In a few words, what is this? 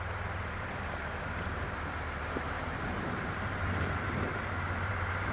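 diesel railcar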